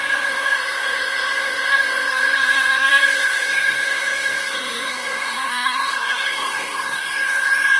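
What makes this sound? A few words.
power tool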